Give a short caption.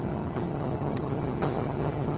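Interior running noise of a Hong Kong MTR M-Train (Metro-Cammell metro car) in motion.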